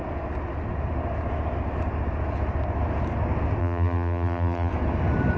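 Diesel locomotives of a freight train, led by a GE ES44AC, rumbling steadily as they pass, growing slightly louder.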